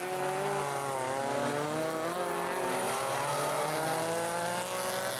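Engines of several rear-wheel-drive folkrace cars revving as they slide through a corner. The overlapping engine notes rise and fall in pitch without stopping.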